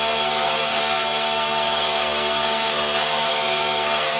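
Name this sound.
rail drill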